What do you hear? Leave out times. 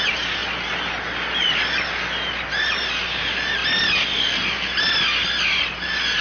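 Tern colony calling.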